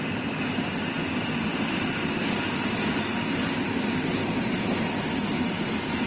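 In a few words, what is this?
electric train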